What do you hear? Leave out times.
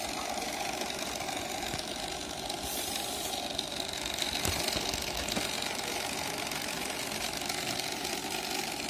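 Small electric motor running steadily with an even whir.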